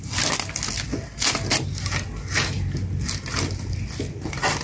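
Dry firewood and bark being pulled from a woodpile and gathered, making a run of irregular crackles and scrapes as the dry wood rubs and breaks.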